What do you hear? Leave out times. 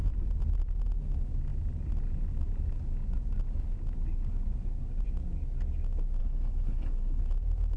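Low, steady rumble of a taxi's engine and tyres heard from inside the cabin as it creeps through a driveway.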